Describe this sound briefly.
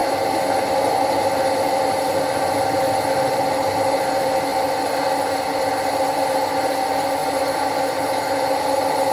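Machine spindle running steadily as a small drill bit cuts into the steel smoke box plate, a constant hum with the grind of the cut.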